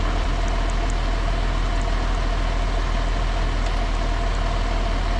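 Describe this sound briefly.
Log truck's diesel engine running steadily, a loud deep drone with a steady hum above it.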